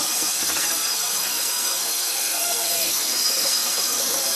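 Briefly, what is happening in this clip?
Cordless drill spinning a flexible drain-cleaning cable inside a sink drain pipe to scour out buildup.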